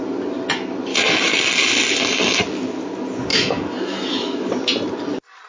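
Steel C-clamp and angle-iron frame being handled. There is a sharp metallic click, then a rasping, crackling noise about a second and a half long, then another click, and the sound cuts off abruptly near the end.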